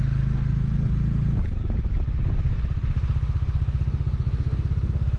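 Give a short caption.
Bajaj Dominar 400's single-cylinder engine running steadily while riding at road speed, mixed with a heavy low rumble.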